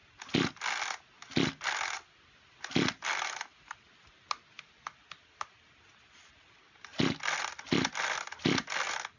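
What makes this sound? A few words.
chainsaw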